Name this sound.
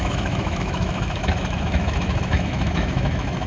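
diesel locomotive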